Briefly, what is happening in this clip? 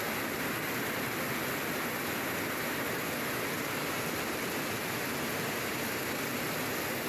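Heavy rain pouring down in a steady downpour, a dense even hiss with no letup.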